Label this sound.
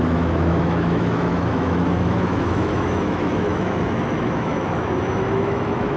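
traffic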